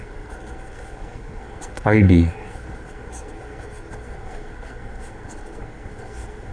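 Marker pen writing on paper, a faint run of short scratchy strokes as words are written out.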